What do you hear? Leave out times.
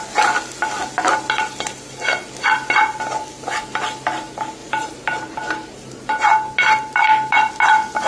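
A spoon scraping and knocking fried onion out of a frying pan into a plastic bowl.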